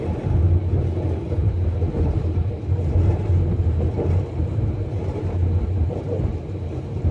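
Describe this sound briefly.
Inside the cab of a ZCU-30 diesel-electric locomotive under way.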